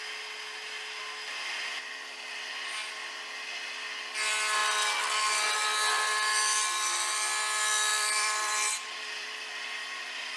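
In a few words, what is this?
jointer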